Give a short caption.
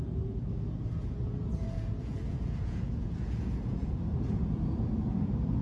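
Cabin noise of an SMRT R151 metro train running: a steady rumble of wheels on track.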